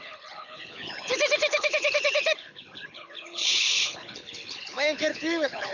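Caged white-rumped shamas (murai batu) singing, mixed with people's voices calling out. About a second in comes a fast run of repeated pitched notes, a dozen or so a second, lasting just over a second. A brief hiss follows near the middle.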